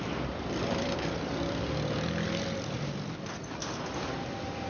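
Road traffic close by: cars and a minibus driving past, engines running and tyres on the road, as a steady noise with a low hum. A thin steady whine comes in about four seconds in.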